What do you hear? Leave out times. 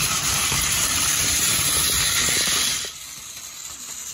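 Counterfeit TrackMaster-style battery toy engine running on plastic track.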